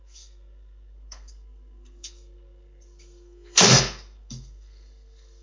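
A field-tipped arrow shot at very short range strikes a hard cardboard target with one sharp, loud thwack about four seconds in that dies away quickly. A smaller knock follows half a second later, with a few faint clicks before the shot.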